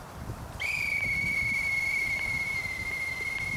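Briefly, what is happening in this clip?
Dog-training whistle.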